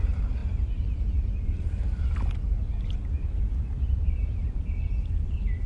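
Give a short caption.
Steady low rumble of a canoe moving on open water, with short high tones now and then and a few faint clicks.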